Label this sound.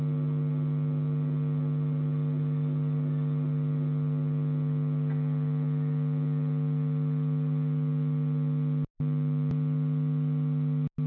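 electrical hum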